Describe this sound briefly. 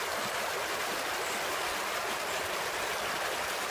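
Shallow stream running over a rocky riffle: a steady rush of water.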